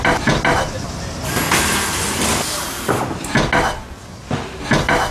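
Runs of sharp clicks and knocks in quick succession, like small hard parts clattering, with a short hissing noise about one and a half seconds in.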